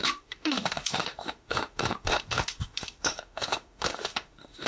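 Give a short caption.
Plastic bottle's screw cap being twisted open and closed over and over: runs of quick clicks and scratchy crackling.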